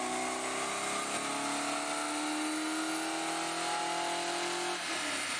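Rover SD1's 4.3-litre Rover V8, with tubular headers and a stainless twin exhaust, running at full throttle under load on a rolling road. Its note rises steadily as the revs climb toward 4,500 rpm. About five seconds in, the throttle is let off and the note falls away.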